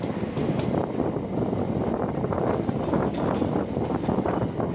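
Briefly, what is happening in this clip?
MEMU electric multiple-unit train running.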